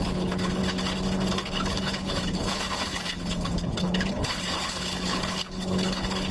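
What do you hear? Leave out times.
Audi 80 rally car's engine heard from inside the stripped cabin, held high in the revs.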